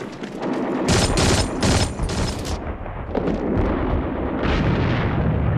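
Battle sound of rifle and machine-gun fire: a patter of shots, then a louder volley of several bursts about a second in, followed by a low rumble.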